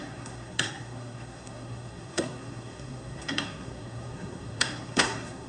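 Metal spoon clinking against glass bowls as sauce and chicken filling are spooned and stirred in them, about six sharp, irregular clinks. A steady low hum runs underneath.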